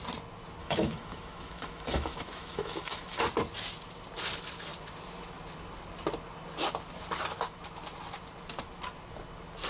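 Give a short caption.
Trading cards and cardboard card boxes handled on a table.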